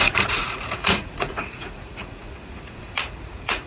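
Plastic clicks and knocks from a handheld computer's case being handled as its slide-out keyboard is pushed open: a cluster of clicks with light rustling in the first second, the loudest about a second in, then two sharp clicks half a second apart near the end.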